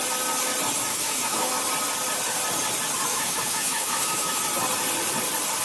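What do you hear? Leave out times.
Sawmill machinery running.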